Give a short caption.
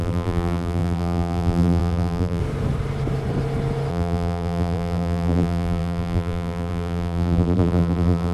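Motorcycle engine running steadily at cruising speed, heard from on board the bike along with road and wind noise.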